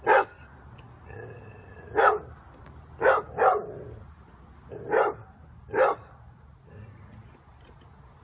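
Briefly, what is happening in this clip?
A dog barking, about fifteen short barks at irregular intervals, several coming in quick pairs.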